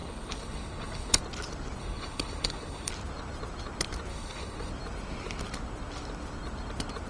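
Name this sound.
knife handling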